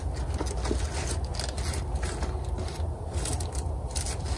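Short scraping and rustling sounds of fire-lighting materials being handled, a few sharper scrapes spread through, over a steady low rumble.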